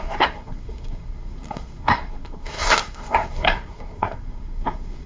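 A tarot deck being shuffled and handled by hand: irregular card snaps and rustles, busiest about two and a half seconds in.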